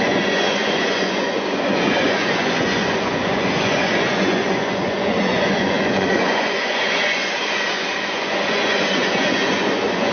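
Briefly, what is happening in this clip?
Freight cars loaded with containers rolling past close by, a steady rush and rumble of steel wheels on the rails, with a faint thin high ringing from the wheels.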